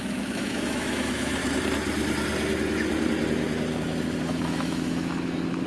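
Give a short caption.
Maserati Khamsin's V8 engine pulling away at low speed.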